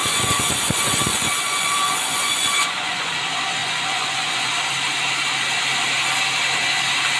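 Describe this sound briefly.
A large vertical band sawmill running and cutting a meranti log, a steady mechanical saw noise. Its highest hiss drops out and comes back a few times, and there are a few dull low knocks.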